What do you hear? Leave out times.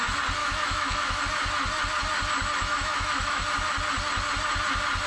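A Mazdaspeed6's turbocharged 2.3-litre four-cylinder being cranked on the starter without catching.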